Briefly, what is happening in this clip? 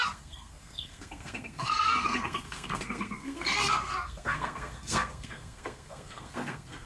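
Goats bleating over and over, about ten calls, some long and wavering: the calls of goats in heat during mating.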